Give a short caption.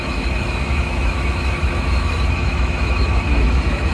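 Amtrak diesel-hauled passenger train rumbling as it approaches the bridge.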